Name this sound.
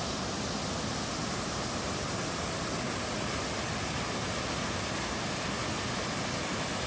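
stream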